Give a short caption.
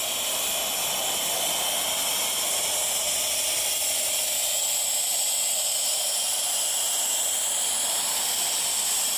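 Steady, loud hiss of steam from an 18-inch vertical fire-tube boiler, with steam jetting up out of its smokestack.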